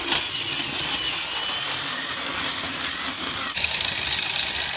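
Battery-powered Plarail toy trains running on plastic track: a steady small-motor whir with rattling and a few clicks, getting louder about four seconds in.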